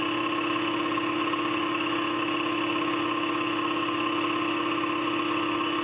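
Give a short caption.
Campbell Hausfeld 60-gallon air compressor, its 3.2 hp 240-volt electric motor driving a twin-piston pump, running steadily as it pumps up the tank toward its 135 psi shutoff.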